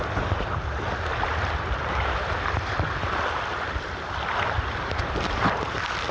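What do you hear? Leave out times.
Water rushing and spraying around a rider sliding feet first down a water-slide flume, with wind buffeting the microphone.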